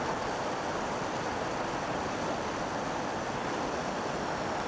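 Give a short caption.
A Sky Cruiser 2400 FPV model plane's motor and propeller run steadily in cruising flight, with a faint high whine over loud, even wind rush, heard through the microphone of the camera mounted on the airframe.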